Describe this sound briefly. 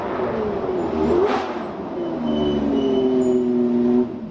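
Race cars on a circuit, their engines revving and passing.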